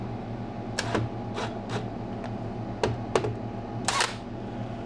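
A handful of short, sharp clicks and knocks, irregularly spaced, as a cordless drill's long bit is set into a bolt hole in a cast aluminum mailbox base and lined up. A steady low hum runs underneath, and the drill motor is not running.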